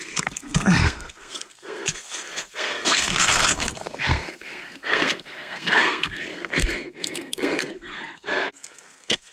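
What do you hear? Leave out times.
Ice climber kicking crampon points into an icefall and planting ice axes: a run of sharp, irregular strikes and scrapes on ice, mixed with heavy panting breaths.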